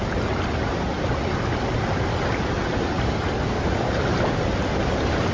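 Shallow seawater rippling and washing over stones at the water's edge, a steady rushing with wind buffeting the microphone.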